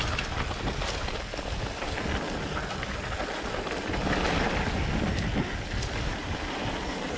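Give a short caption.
Wind buffeting the microphone of a camera on a mountain bike running downhill, over a steady low rumble of tyres on a dirt trail, with scattered knocks and rattles.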